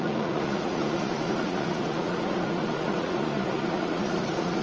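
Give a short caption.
Logan metal lathe running steadily.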